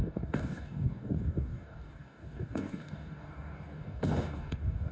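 Three sharp, hard blows of a sledgehammer striking a sofa bed's frame, spaced about two seconds apart.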